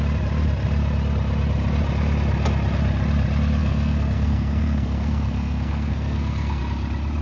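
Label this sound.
motorcycle engine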